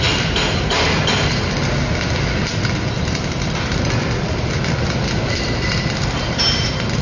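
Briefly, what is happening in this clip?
Stick (shielded metal arc) welding with a 3.2 mm E7016 electrode: the arc burns with a steady, even crackle of fine spits and pops as the rod melts into the joint.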